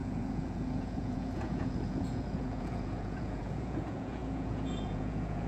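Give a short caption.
Excavator's diesel engine running steadily under load.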